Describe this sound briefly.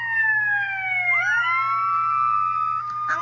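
A puppy howling: long overlapping cries that slide slowly down in pitch and swoop back up, broken by a few short sharp yelps.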